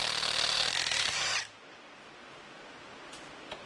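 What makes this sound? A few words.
impact wrench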